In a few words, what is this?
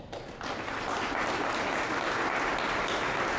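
applause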